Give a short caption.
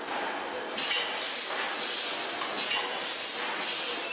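Vertical form-fill-seal granule packing machine running: a steady mechanical clatter with repeated knocks.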